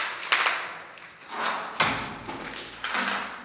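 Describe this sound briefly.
Trowel scooping wet cement mortar from a metal pan and slapping it into a cut-out in a brick wall: about nine separate sharp scrapes and slaps, each with a short ringing tail.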